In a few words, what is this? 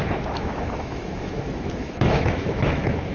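fireworks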